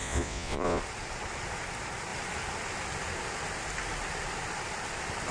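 Heavy rain falling steadily as an even hiss. A few sharp knocks stand out, two close together about a second in and one near the end.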